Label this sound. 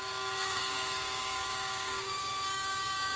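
CNC router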